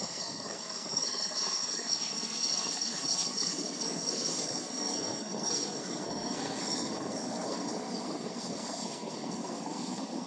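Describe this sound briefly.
Erickson S-64 Skycrane heavy-lift helicopter coming in to land: a loud, steady rotor rumble with a thin, high turbine whine from its twin turboshaft engines.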